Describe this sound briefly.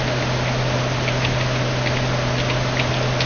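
Computer keyboard typing: scattered, irregular soft key clicks over a steady low hum.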